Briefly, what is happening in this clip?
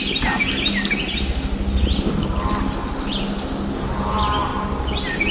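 Songbirds singing: two spells of quick, repeated chirping phrases over a steady low rumble.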